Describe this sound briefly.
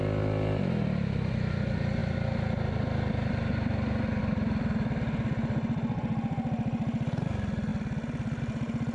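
Single-cylinder pit bike engine pulling hard under a riding throttle. Its pitch climbs.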